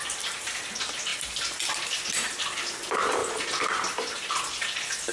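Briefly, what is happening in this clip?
Lime juice squirting and dripping into an empty glass blender jar as a metal hand-held lime squeezer is pressed, with a few light clicks and knocks from the squeezer and jar.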